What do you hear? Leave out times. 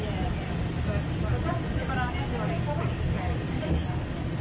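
Steady low rumble of the Peak Tram funicular car running along its rails, heard from inside the car, with other passengers talking in the background.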